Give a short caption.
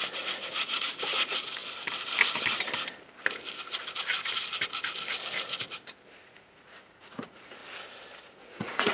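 Toothbrush bristles scrubbing a tarnished brass model locomotive shell with cleaning paste to remove the tarnish.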